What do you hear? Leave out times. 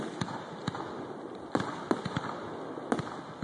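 Aerial fireworks going off overhead.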